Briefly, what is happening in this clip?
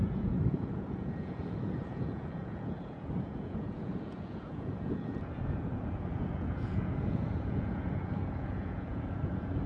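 Low steady hum of a passing chemical tanker's engine over a rumbling noise.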